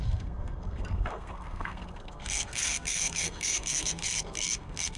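Spinning reel whirring in short, even bursts, about three a second, starting about two and a half seconds in, while a hooked trout pulls against the line.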